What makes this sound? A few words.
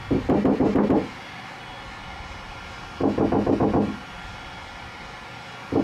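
tapping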